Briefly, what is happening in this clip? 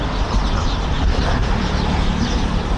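Street traffic: a steady low engine hum and the noise of passing vehicles.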